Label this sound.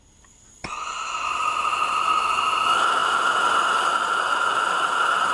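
gas burner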